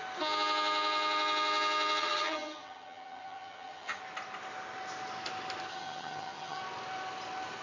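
Diesel-electric locomotive horn (Indonesian CC 201 class) sounding one long blast of about two seconds, a chord of several tones, starting about half a second in.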